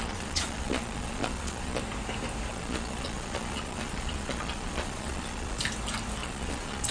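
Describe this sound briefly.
Scattered light clicks of a metal fork against a clear plastic food container as food is picked out, with faint chewing, over a low steady hum.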